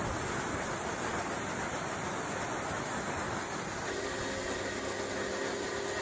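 Small electric pressure washer's jet spraying water onto a concrete driveway, a steady hiss. About three and a half seconds in, the steady hum of the washer's motor and pump joins the hiss.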